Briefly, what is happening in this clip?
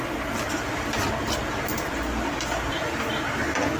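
Small clicks and taps of a circuit board and new relays being handled and fitted by hand.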